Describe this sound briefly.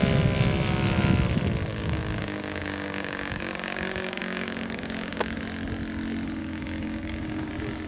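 Four-stroke glow engine (a Laser 150) of a 1:6 scale radio-controlled Hawker Hurricane model running in flight, its pitch rising and falling as the plane passes overhead.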